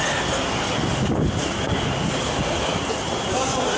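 Footsteps on a walkway with a few soft knocks, over a steady hubbub of passers-by and faint distant voices.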